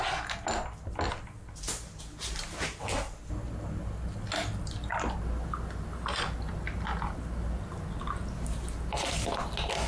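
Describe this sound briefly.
Tableware being handled: a glass bowl, glass and bottle set down on a wooden tray, and a metal spoon clinking against the glass bowl as the oatmeal is stirred. The sound is a string of separate light knocks and clinks.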